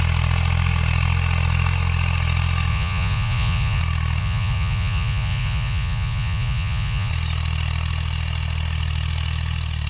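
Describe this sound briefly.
Tractor diesel engine running steadily as it pulls a rotavator tilling dry soil.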